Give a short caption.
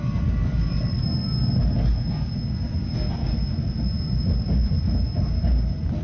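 Narrow-gauge electric railcar running, heard from inside the car: a steady low rumble from the wheels and running gear.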